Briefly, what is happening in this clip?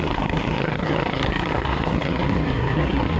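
Go-kart engine running at racing speed, heard from on board the kart; its pitch rises and falls slowly as the driver works the throttle through the corners.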